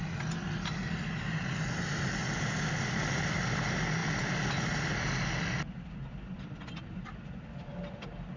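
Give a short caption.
Gas burner roaring steadily under a tire vulcanizing press, fed from an LPG cylinder, heating the press to cure a sidewall repair.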